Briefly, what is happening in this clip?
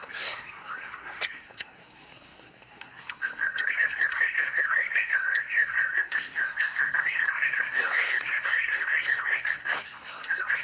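Night-time animal calls.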